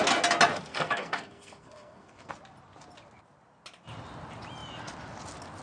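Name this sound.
rummaging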